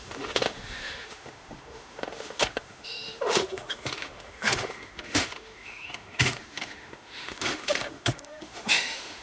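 Camera handling noise as it is picked up and carried: a string of irregular knocks, with clothing rubbing over the microphone. About nine seconds in it settles to a quiet, steady background.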